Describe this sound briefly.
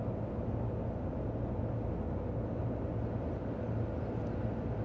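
Steady hum of a stationary E233-series electric train standing at a platform, heard in the driver's cab: the whir of its onboard equipment runs on with no motion.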